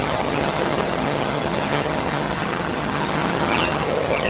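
Queensland Rail electric suburban train running through the station: a steady rushing rumble, with a faint whine coming in near the end.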